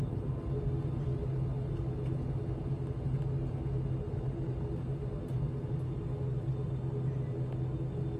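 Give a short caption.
ATR 42-500 turboprop's Pratt & Whitney PW127E engine and six-bladed propeller running at taxi power, heard from inside the cabin beside the propeller: a loud, steady low drone with a hum over it.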